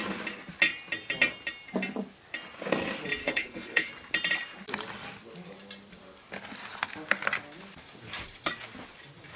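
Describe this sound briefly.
Hands handling raw bonito pieces, dipping them in egg and pressing them into corn flour, with light clinks and knocks against a metal bowl and a plastic colander.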